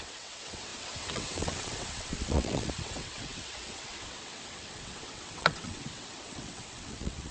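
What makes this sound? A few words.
wind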